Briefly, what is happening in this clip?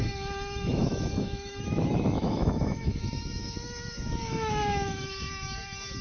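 Small RC delta-wing model plane's motor and propeller whining overhead.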